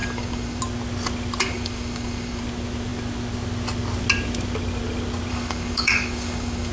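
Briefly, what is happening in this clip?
Carving knife cutting small chips from a wooden figure, with a scattering of short, sharp ticks and snicks.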